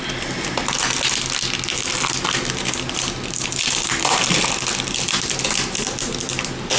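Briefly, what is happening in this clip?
Crinkling, rustling and clicking of packaging and plastic card holders being handled, in irregular bursts with a few sharp clicks.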